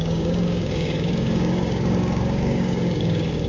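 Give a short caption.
Walk-behind rotary petrol lawn mower running steadily as it is pushed back and forth through slightly overgrown grass.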